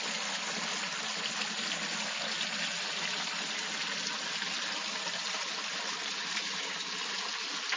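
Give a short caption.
Spring water running over stone steps and spilling from a small stone basin: a steady trickle and splash.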